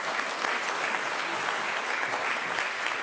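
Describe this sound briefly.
Audience applauding to welcome a speaker: many hands clapping together at a steady level.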